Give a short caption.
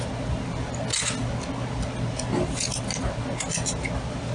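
Scattered short clicks and rustles of hands fitting a braided non-slip elastic band onto a metal duck-bill hair clip under a ribbon bow.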